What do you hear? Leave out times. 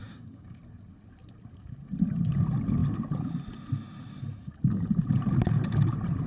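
Scuba diver breathing through a regulator, heard underwater.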